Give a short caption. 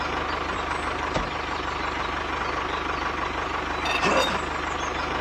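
Diesel tractor engine running steadily.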